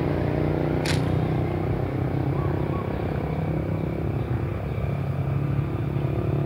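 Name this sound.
engine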